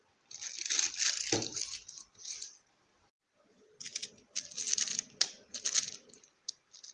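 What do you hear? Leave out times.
Plastic instant-noodle wrapper crinkling and tearing in the hands, in intermittent bursts.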